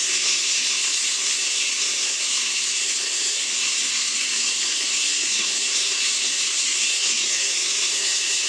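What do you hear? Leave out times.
Vertical log band saw running and ripping a log lengthwise: a steady high hiss and whine of the blade cutting through the wood.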